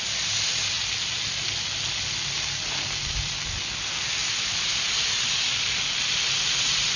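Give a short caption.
Smashed beef patties and buttered buns sizzling steadily on a hot Blackstone flat-top griddle, the patties held under cast iron smash presses.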